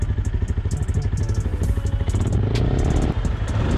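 Benelli Imperiale 400's single-cylinder engine idling with an even, pulsing exhaust beat, heard close to the muffler. The engine note swells briefly a little past two seconds in.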